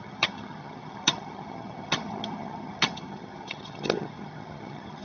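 A rock striking a steelhead's head to kill it: five sharp, evenly spaced knocks, a little under one a second.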